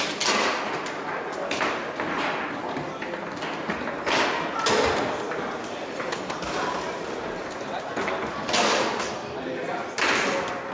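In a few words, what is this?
table football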